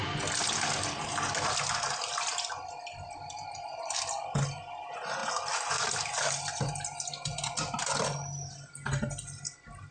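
A small plastic bucket scooping catfish and shallow water from a drum: irregular splashing and dripping, with several sharp knocks of the bucket against the drum.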